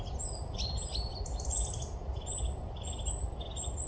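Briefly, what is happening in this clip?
Small birds chirping and calling over and over in woodland, short high notes following each other in quick succession, over a faint, steady low rumble.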